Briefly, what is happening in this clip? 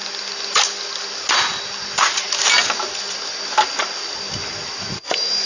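Green bamboo being chopped and split with a blade across a wooden log.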